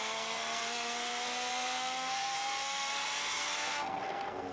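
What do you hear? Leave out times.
Porsche sports car's engine heard from inside the cabin under hard acceleration on track.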